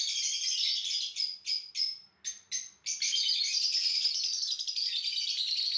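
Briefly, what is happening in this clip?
A flock of lovebirds calling: sharp single chirps scattered between long stretches of continuous shrill chattering.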